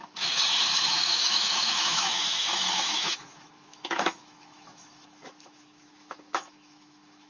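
Cordless drill-driver running steadily for about three seconds, backing the screws out of a steel angle bracket. A few short metallic clicks follow as the parts are handled.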